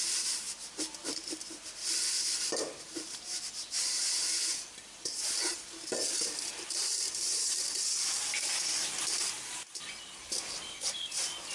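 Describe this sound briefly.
Stainless steel mixing bowl being shaken and tossed to coat tadpoles in flour: repeated dry swishes of the floury tadpoles sliding around the metal bowl, with a few knocks against the bowl.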